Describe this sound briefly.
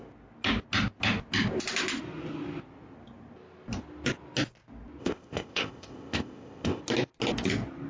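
Small neodymium magnetic balls clicking together as they snap into place: irregular sharp clicks, some in quick runs of several.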